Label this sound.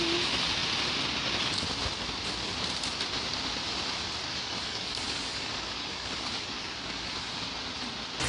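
rain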